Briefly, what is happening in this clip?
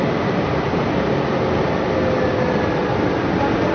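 Inside a moving New Flyer XN60 articulated natural-gas bus: steady engine and drivetrain drone with road rumble. Faint whining tones slide up and down in pitch as the bus changes speed.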